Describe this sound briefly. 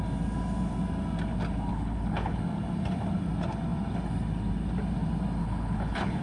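JCB backhoe loader's diesel engine running steadily under load while the backhoe arm digs and drags soil.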